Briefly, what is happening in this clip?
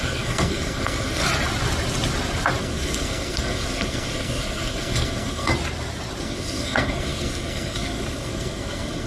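Squid cooking in sauce in a frying pan with a steady low sizzle, while a cooking utensil stirs and turns it, knocking against the pan in several sharp clicks.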